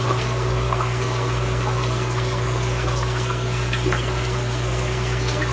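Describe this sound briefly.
Steady hum and water-flow noise of a nano reef aquarium's running pumps and circulating water, with a few small ticks.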